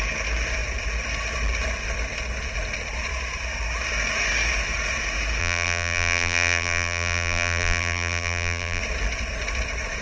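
Wingless dirt sprint car's engine running hard at racing speed, picked up by an onboard camera on the car, with steady wind rumble on the microphone.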